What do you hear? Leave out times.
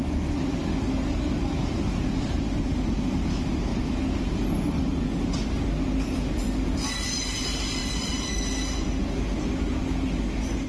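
WDM3D diesel locomotive, an ALCO-type 16-cylinder diesel, pulling a staff car and a track recording car slowly past into the station.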